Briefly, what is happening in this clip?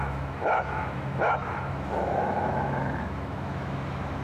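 Belgian Malinois barking repeatedly in short runs of two to four sharp barks, aggressive barking at a trainer.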